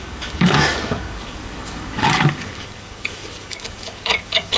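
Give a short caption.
Brake parts being handled.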